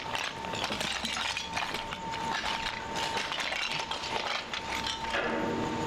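Irregular metallic clinks and taps over a steady high-pitched whine, the unexplained sound that the ghost hunters take to come from inside an old machine.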